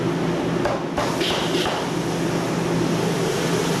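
Cleaver chopping duck on a thick wooden chopping block: a quick run of about four sharp chops in the first half, over a steady low hum.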